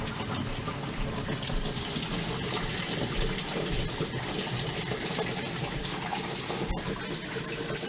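Water from a running kitchen sink rushing steadily down the drain stack.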